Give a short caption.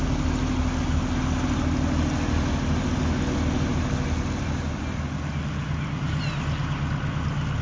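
Diesel engine of a fishing boat running steadily as it passes close by, with the wash of water around the hull.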